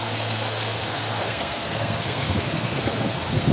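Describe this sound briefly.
Heavy rain falling steadily on foliage and surfaces, a constant even hiss.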